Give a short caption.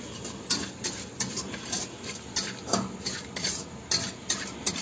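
Metal spatula clanking and scraping against a wok while gobi manchurian is stir-fried.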